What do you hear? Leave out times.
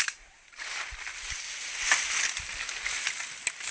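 Dry bamboo, twigs and leaf litter crackling and snapping underfoot and against the body as someone pushes through undergrowth.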